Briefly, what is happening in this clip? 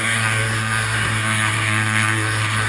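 RC model Piper L-4 Grasshopper's motor and propeller running at a steady speed.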